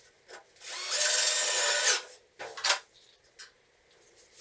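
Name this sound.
drill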